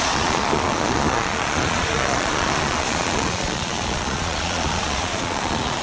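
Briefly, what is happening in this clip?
Road traffic passing on wet asphalt, tyres hissing on the wet road surface.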